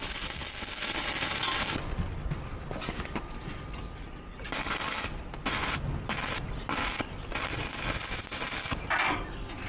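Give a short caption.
Stick (arc) welding on steel railing.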